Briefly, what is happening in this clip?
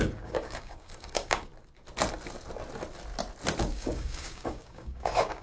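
Cardboard trading-card hobby box being opened and its foil-wrapped packs handled, with tearing and crinkling in irregular bursts.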